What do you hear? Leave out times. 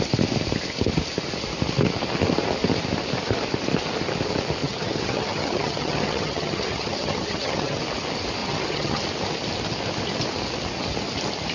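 Heavy rain falling steadily, splashing on wet ground and running off roof edges.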